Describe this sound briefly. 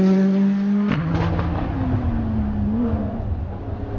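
Rally cars at full throttle on a special stage, one after another: engines rev high and drop sharply on gear changes and lifts, with gravel spraying from the tyres.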